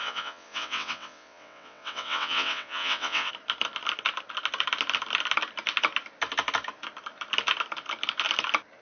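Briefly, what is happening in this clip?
Fast continuous typing on two keyboards in turn: a Realforce R2S-JPV-IV.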